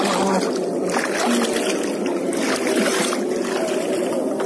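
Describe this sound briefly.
Shallow seawater sloshing and splashing around wading legs, a steady wash of water with small splashes scattered through it.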